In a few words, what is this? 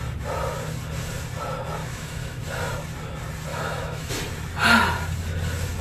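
breathing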